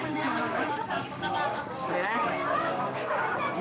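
People talking in overlapping chatter, with no clear words.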